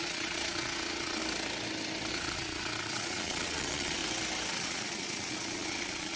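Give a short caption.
Electric demolition hammer running steadily, hammering an earth rod down into the ground.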